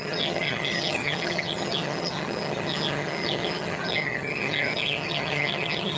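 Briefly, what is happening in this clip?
A dense chorus of small birds chirping and singing.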